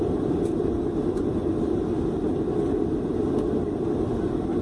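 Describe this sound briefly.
Cabin noise in a Boeing 737-300 taxiing after landing: a steady rumble from its CFM56-3 turbofan engines at low taxi power, heard from a window seat over the wing.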